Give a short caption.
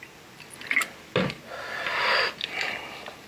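A glass mug and a plastic bag being handled.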